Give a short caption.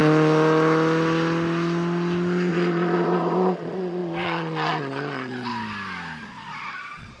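Renault Clio rally car driven hard on tarmac: the engine revs rise and fall through gear changes and lifts.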